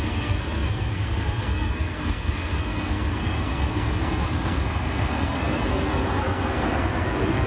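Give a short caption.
Train moving through a railway station with a steady low rumble.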